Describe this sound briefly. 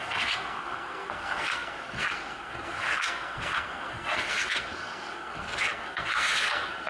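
Steel plastering trowel scraping over wet Grasello Venetian plaster, a dozen or so short strokes at irregular intervals. A very thin, tight compression coat is being laid on, pressing the plaster smooth to burnish it.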